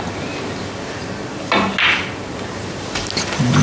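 A snooker shot in a quiet arena: the cue tip strikes the cue ball, and about a third of a second later the cue ball hits a red with a sharp click.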